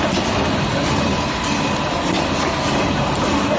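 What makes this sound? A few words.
packing machine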